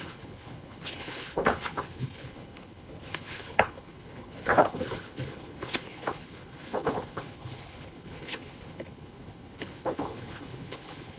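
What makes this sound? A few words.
magazine pages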